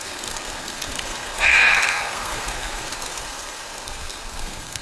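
Steady rushing hiss of running water, with a brief louder burst of noise about one and a half seconds in.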